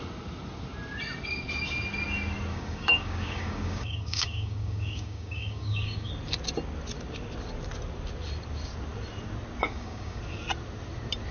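Outdoor ambience of small birds chirping, including a run of short repeated notes, about three a second, around three and a half to five and a half seconds in, over a low steady rumble. Two sharp clicks, about seven seconds apart, stand out as the loudest sounds.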